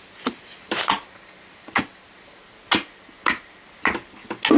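Fingers poking and pressing glossy borax-activated glue slime in a plastic tub, making short sharp sticky clicks about twice a second, the loudest at the start and near the end.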